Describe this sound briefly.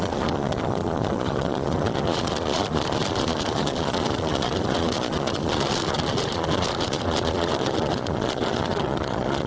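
Motorcycle riding at a steady cruising speed: the engine running evenly under strong wind noise on the microphone.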